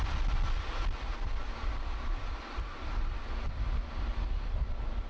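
Keihan 8000-series electric train running past close by on curved track and drawing away: a loud, steady low rumble of wheels on rail.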